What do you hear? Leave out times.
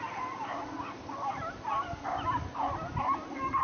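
A pack of beagles baying and bawling in a steady, overlapping chorus while running a rabbit on the track: constant pressure with no checks.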